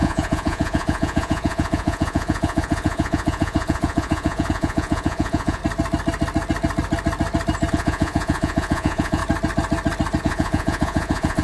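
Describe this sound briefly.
5 hp Petter crude oil engine running steadily on a long run, its firing strokes giving an even, regular beat.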